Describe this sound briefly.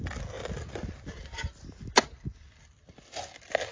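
A spade digging into wet, grassy soil: the blade scraping and tearing through turf and earth, driven in by foot, with scattered sharp clicks.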